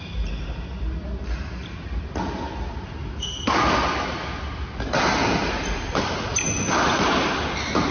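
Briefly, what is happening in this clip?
Badminton doubles rally.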